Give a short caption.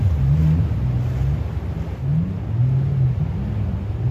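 Supercharged mini jet boat's engine revving up and down repeatedly as it fights its way up a whitewater rapid, over the steady rush of the water.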